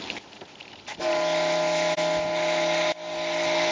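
Kärcher K5 electric pressure washer starting up about a second in, its motor running with a steady hum over the hiss of the water jet; it dips for an instant about three seconds in, then runs on, growing louder.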